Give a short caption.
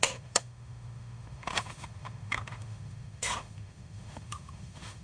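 Metal spoon scraping and clinking in an aluminium wok and against snail shells as a cooked filling is scooped into them: irregular sharp clicks, a few louder than the rest.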